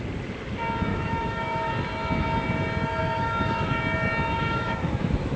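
Diesel locomotive's multi-note air horn sounding one long chord for about four seconds, starting about a second in, over the low rumble of the train running on the track.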